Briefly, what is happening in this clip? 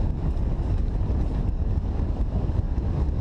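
Wind rushing over the microphone during a fast mountain-bike descent, a steady loud low rumble mixed with the Trek Fuel EX 8's knobby tyres rolling over a dirt trail.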